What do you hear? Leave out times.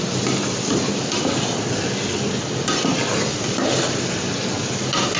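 Metal spoon stirring a pot of tomato-and-onion stew as it sizzles steadily.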